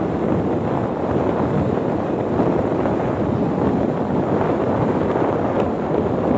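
Steady wind rushing over the microphone of a phone carried on a moving motor scooter, mixed with the scooter's running noise.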